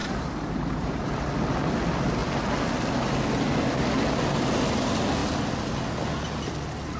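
Old pickup truck driving past: engine and tyre noise rise as it comes close, peak about halfway through, then fade as it moves away.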